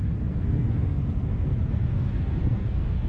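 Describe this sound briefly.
Heavy wind noise on the microphone over a KTM 1290 Super Adventure's V-twin engine running at road speed.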